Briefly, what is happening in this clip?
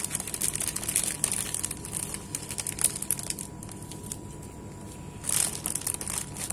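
Thin clear plastic bags crinkling as hands handle them and tie them shut with plastic ribbon, in uneven bursts.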